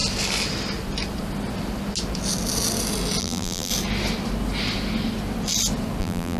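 Scissors cutting through machine-embroidered fabric and clear vinyl sheet, with a few sharp snips among softer scraping cuts.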